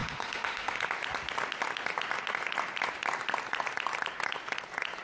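Audience applause in a hall, with sharp individual claps standing out over the general clapping, tapering off near the end.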